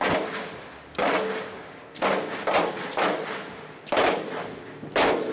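Loud, sharp percussive hits in a slow, regular rhythm, about one a second with some doubled, each ringing out briefly, like heavy drum beats or stamping boots.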